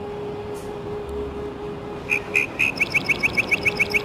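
A steady low held tone, then, a little over two seconds in, a bird starts a rapid run of sharp, high chirps, about six a second, which are the loudest sound here.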